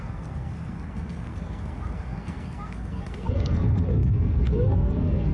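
Low rumble of wind or handling noise on the microphone begins about three seconds in. Over it come two short rising-and-falling vocal calls about a second apart, from either the young hooded crow or the woman.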